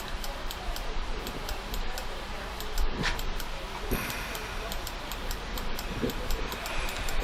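A computer mouse clicking a few scattered times over a steady low hum and room noise.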